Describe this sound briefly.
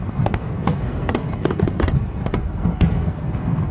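Aerial fireworks display with shells bursting in rapid, overlapping succession: a constant low rumble of booms with frequent sharp cracks and no pause.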